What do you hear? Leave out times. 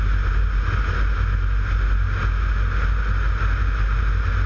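Jabiru light aircraft's engine and propeller running steadily in low flight, mixed with heavy wind rush on an outside-mounted camera.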